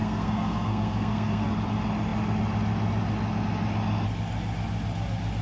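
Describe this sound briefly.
New Holland combine harvester's engine and threshing machinery running steadily while harvesting wheat, a continuous low drone.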